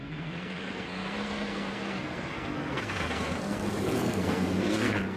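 MINI rally car's engine running hard on a gravel track, its pitch rising and falling with the throttle and growing louder as the car approaches, loudest about five seconds in as it passes, with gravel and tyre noise underneath.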